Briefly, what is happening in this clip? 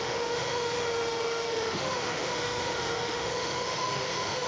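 A steady mechanical whine with a slightly wavering pitch, over a low hum.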